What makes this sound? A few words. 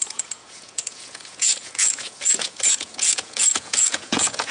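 ratchet wrench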